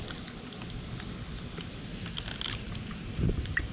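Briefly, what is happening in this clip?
Water splashing and trickling as a bass is lowered into the water by hand and released beside an inflatable paddleboard.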